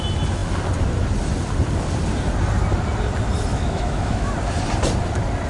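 Steady street traffic noise: an even low rumble of passing vehicles, with a short click about four and a half seconds in.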